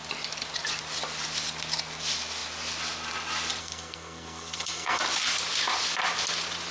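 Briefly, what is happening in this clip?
Small clicks, taps and rustling as a plastic radiator cooling fan, a bolt and a spacer are handled and worked onto a water pump pulley by hand.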